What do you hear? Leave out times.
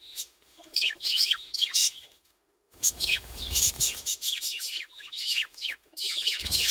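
A group of male budgerigars chattering and warbling in rapid chirps.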